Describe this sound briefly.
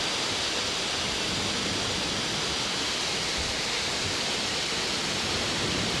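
Steady, loud rushing noise of rough, choppy sea and wind, with no distinct events.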